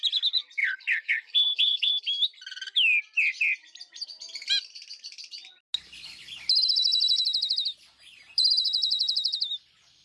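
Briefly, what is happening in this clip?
Asian pied myna (jalak suren) singing vigorously.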